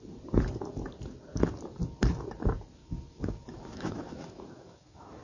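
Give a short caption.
Rice and potato curry being mixed and eaten by hand from a steel plate: irregular soft clicks, squishes and scrapes of fingers in the food against the plate, with chewing.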